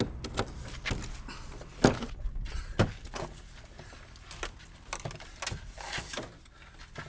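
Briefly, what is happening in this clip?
Van driver's door being opened and someone climbing into the cab: handle and latch clicks and a series of knocks and thunks.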